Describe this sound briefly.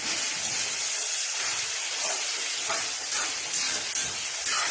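Chicken adobo sizzling and frying in a metal wok.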